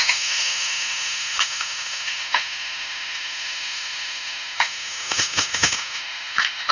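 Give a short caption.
A plastic bottle of green liquid being crushed under a car tyre.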